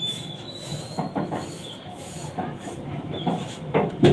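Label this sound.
hum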